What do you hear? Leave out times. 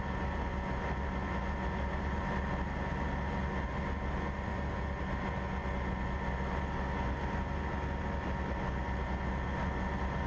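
Light propeller aircraft's engine and propeller droning steadily in cruise flight, heard from inside the cockpit. A strong low rumble with a few constant high tones that do not change.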